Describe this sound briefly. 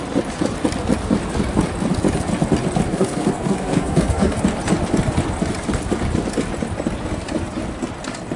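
Hoofbeats of two trotting harness horses pulling sulkies, a fast, even clatter of hooves on the track that grows louder as they pass and fades as they move away.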